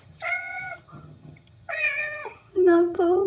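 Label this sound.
cat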